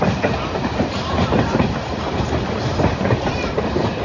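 Train cars rolling along the track with a steady low rumble and irregular clacks and knocks as the wheels pass over rail joints.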